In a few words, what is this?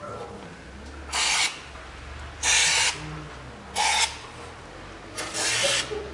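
aerosol spray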